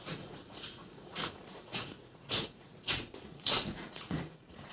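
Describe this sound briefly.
Close-miked chewing of rice and chicken curry.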